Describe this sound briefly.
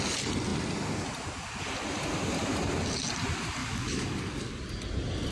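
Surf breaking and washing up a pebble beach, with wind buffeting the microphone.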